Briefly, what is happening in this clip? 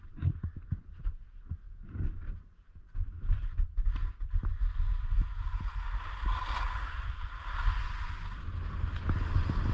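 Snowboard sliding along a packed snow traverse: a steady scraping hiss of the board on snow with wind rumbling on the microphone.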